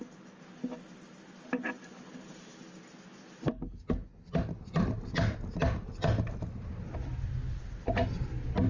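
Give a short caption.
Mallet blows on a setting tool, driving new detent caps into their bores on the top of a BMW ZF five-speed transmission case.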